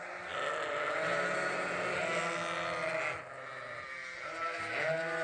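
A flock of ewes and lambs bleating loudly, many calls overlapping, with a brief lull a little past halfway.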